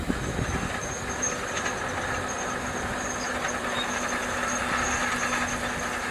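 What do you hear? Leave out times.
Hitachi Zaxis 650 LC excavator's diesel engine running steadily under load as it digs and swings its bucket. There are a few sharp knocks.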